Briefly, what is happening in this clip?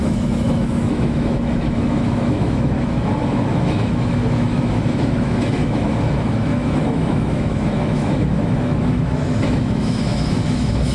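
Running noise inside a 413 series electric multiple unit motor car: a steady loud rumble of wheels on rail and the traction equipment under the floor. Now and then there are brief high-pitched wheel squeals.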